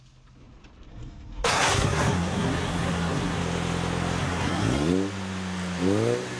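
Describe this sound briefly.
A truck door shuts with a thud, and after a quiet moment the 2024 Toyota Tacoma's 2.4-litre turbocharged four-cylinder engine runs steadily.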